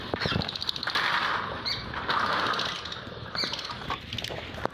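Lovebirds in an aviary flapping their wings, with a few short high chirps and a scatter of clicks and rustles.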